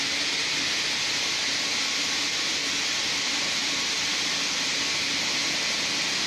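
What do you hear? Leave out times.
Twin-blade circular sawmill running and sawing a spruce log, a loud steady noise of spinning blades and machinery.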